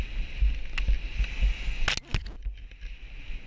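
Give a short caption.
Skis hissing through deep powder snow, with wind rushing over the microphone and a low rumble, broken by a few sharp clicks.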